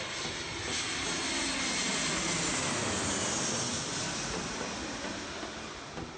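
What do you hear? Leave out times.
Twin-engine jet airliner passing low overhead.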